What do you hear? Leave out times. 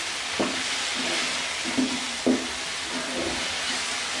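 Chopped vegetables sizzling in oil in a pan while being stir-fried with a slotted spatula: a steady hiss with irregular scrapes and taps of the spatula against the pan.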